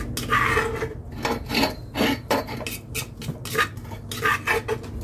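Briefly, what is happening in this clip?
A spoon scraping and knocking against a clay mortar as papaya salad is scooped out and served onto a plate: a run of short clinks and scrapes.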